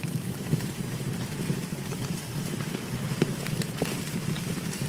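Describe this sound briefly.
Bacon sizzling on a wire grill over a wood campfire, with the fire crackling in small pops throughout and a few short louder hisses.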